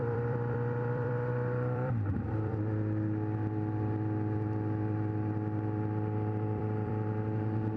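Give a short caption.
Kawasaki Z1000's inline-four engine accelerating through the gears.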